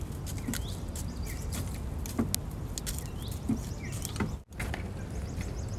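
Outdoor ambience in a backyard chicken run: a steady low rumble of wind on the microphone, with a few short bird chirps and small clicks. The sound cuts out briefly about four and a half seconds in.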